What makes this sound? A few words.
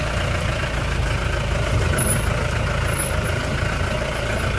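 wind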